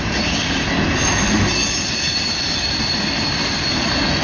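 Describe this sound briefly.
Freight train of tank cars and covered hoppers rolling past, a steady rumble and clatter of steel wheels on rail. High-pitched wheel squeals come and go several times.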